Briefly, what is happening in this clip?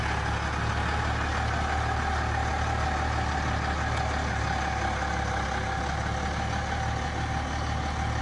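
Cummins 12-valve 5.9 L straight-six diesel in a Ford F-350 running steadily as the truck drives slowly.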